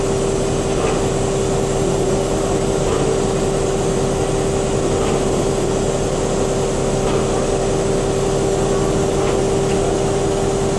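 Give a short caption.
Steam locomotive in steam heard from its cab.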